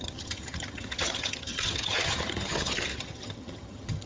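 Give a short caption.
Foil trading-card packs being torn open and crinkled by hand.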